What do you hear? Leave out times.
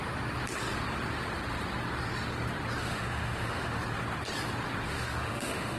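Burpees on a concrete floor.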